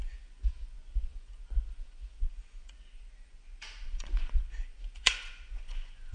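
Low, irregular thumps of footsteps and knocks on a body-worn camera, with a brief rustle about three and a half seconds in and one sharp crack a little past four and a half seconds in.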